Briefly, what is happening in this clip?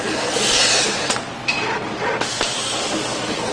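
Automated PCB coating machine spraying coating through its Precis spray valve onto circuit boards.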